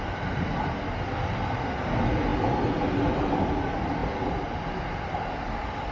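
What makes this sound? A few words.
train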